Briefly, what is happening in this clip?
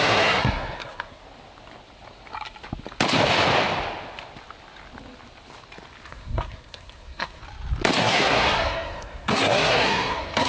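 Saiga semi-automatic rifle in 7.62x39 firing six single shots at uneven intervals.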